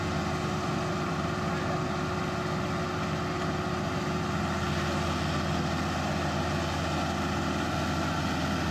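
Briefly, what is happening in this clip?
Rice combine harvester running steadily at work: an even engine drone with machinery noise that holds constant throughout.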